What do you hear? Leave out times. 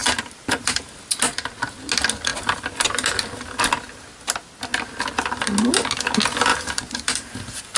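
Manual crank-handle die-cutting machine being turned by hand, the clear cutting plates with a border die and felt rolling through the rollers with an irregular run of sharp clicks.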